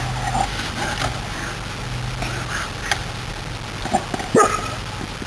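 Great Dane gnawing and tugging at a cut tree branch, with small scattered cracks and clicks of wood, and one short loud sharp sound about four and a half seconds in.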